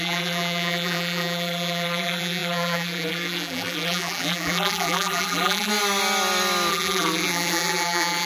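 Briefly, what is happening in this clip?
Ported and piped Farmertec G660 Pro two-stroke chainsaw running at full throttle while cutting through a log.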